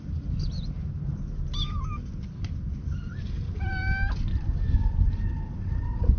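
Young kittens mewing: several short, high-pitched mews, the loudest about four seconds in, followed by a longer, thinner drawn-out call.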